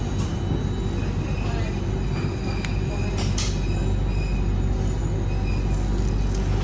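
Singapore MRT Circle Line train running between stations, heard from inside the carriage as a steady low rumble, with a few short clicks about two and a half to three and a half seconds in.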